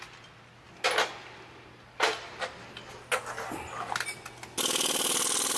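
Steel pistons and connecting rods clinking as they are set down in a metal tray, a few sharp ringing knocks. About a second before the end comes a steady hiss of a pneumatic tool running on the engine block.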